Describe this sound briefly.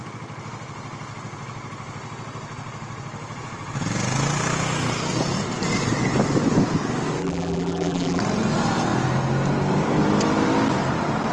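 Car engine idling.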